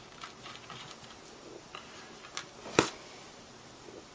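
Small 4-40 machine screws clicking faintly as they are picked out of a hardware pile and handled, with one sharper click about three seconds in.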